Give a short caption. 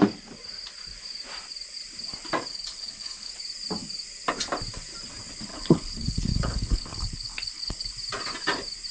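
Insects chirring in a steady, unbroken high drone, with scattered light clinks and knocks of utensils against a metal pot and plates as noodles are served.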